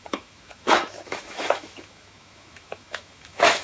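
Cardboard shipping box being worked open by hand: several sharp crunches and clicks of the cardboard with some rustling, the loudest about a second in and near the end.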